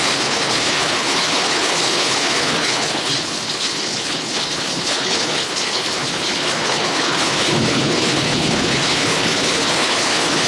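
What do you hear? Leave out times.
Thunderstorm: rain falling steadily.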